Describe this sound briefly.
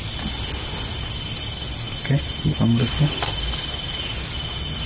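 Night insects.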